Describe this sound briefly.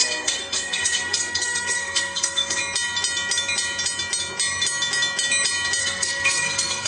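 Commuter train horn sounding for a grade crossing as an Altamont Commuter Express cab car approaches.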